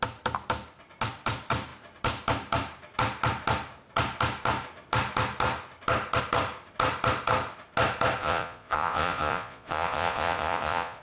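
Small hammer tapping glued wooden wedges into a wedged mortise-and-tenon joint, alternating between the two wedges, in a steady run of sharp ringing taps at about three to four a second. The pitch of the taps changes as the wedges drive home and the tenon spreads tight.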